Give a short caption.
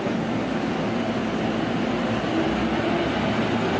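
JR East E233-series electric commuter train pulling out and accelerating, its traction motors whining and rising in pitch over the rumble of the wheels, getting louder as the cars pass.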